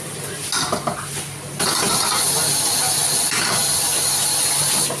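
A metal pan knocks against the gas range grate, then a stir-fry sizzles in the hot pan for about three seconds, with another clank partway through.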